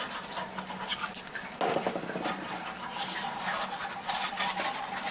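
A plastic liquid-glue bottle set down on the craft mat with a single sharp knock about one and a half seconds in, amid soft rustling and scraping of folded card stock being pressed together by hand.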